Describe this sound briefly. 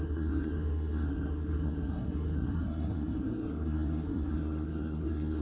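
Steady in-flight cabin noise of an Airbus A320-211 beside its CFM56-5A1 turbofan engine. It is a loud, even rumble of engine and airflow, with a constant hum and several steady tones above it.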